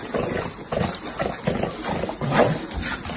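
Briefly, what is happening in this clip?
Several French bulldogs grunting, snuffling and licking close up, in irregular short noisy bursts.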